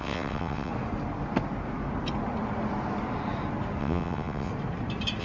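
Car engine running, heard from inside the cabin as a steady low hum and rumble, with a couple of light clicks.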